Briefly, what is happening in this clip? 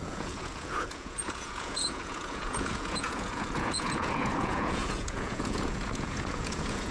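Mountain bike riding over a rough trail: tyres rolling over dirt and stones and the bike rattling over bumps, in uneven surges, with a low rumble of wind on the microphone.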